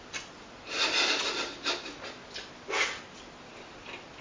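A person slurping and chewing a mouthful of spaghetti in a few short noisy bursts, the loudest about half a second in.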